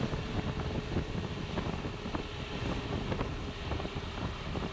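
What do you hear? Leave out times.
Heavy wind noise buffeting the microphone on a moving Piaggio Beverly 300 scooter, over the steady running of its single-cylinder engine. A faint whine underneath shifts in pitch now and then.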